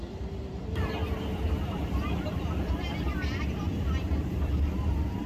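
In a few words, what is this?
train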